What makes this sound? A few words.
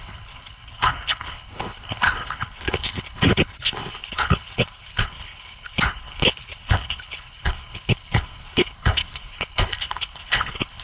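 wood chopping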